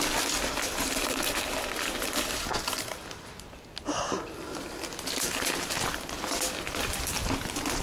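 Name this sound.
leaf litter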